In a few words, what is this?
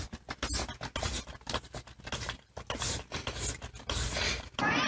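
cat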